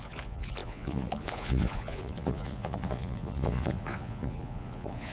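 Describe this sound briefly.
Handling noise aboard a kayak: irregular knocks, clicks and a few heavier low thumps of gear and hands against the hull.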